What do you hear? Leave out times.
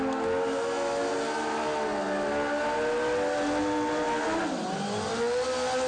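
Pro Street drag motorcycle doing a burnout.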